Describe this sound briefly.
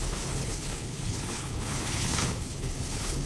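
Pink plastic packing material rustling and crinkling as it is pulled out of a cardboard box.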